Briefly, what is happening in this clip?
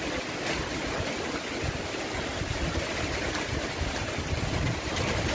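Heavy typhoon rain and wind: a steady, dense hiss of driving rain that swells a little now and then.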